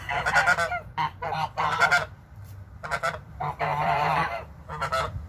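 White domestic geese honking in a string of about six calls, mostly short, with a longer one about four seconds in.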